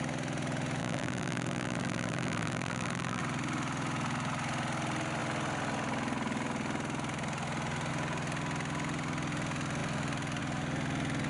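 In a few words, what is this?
tractor engine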